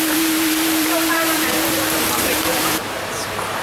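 Large hanging metal temple bell ringing on after a strike, one steady hum that cuts off suddenly about three seconds in.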